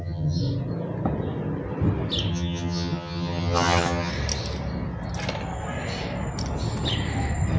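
Low steady background hum with a couple of sharp clicks, about three and a half and five seconds in, and faint bird chirps.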